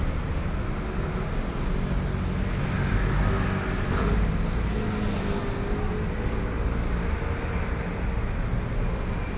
Minzu E. Rd., Zhongshan Dist. - walking on the Road
Dogs barking, Traffic Sound, Various types of automotive shop, Binaural recordings, Zoom H4n+ Soundman OKM II